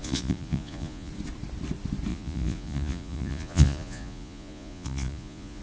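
Screwdriver driving small screws into a Dyson vacuum clutch's plastic housing: a run of light clicks and scrapes, with one sharper click about four seconds in.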